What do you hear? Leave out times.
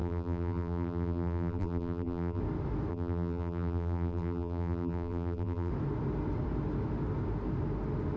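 Steady cabin noise of an Airbus A220 in cruise, heard from a window seat beside the engine: a constant low drone of airflow and its Pratt & Whitney PW1500G geared turbofan, with a faint steady hum on top.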